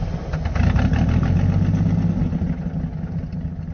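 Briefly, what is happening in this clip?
Car engine starting.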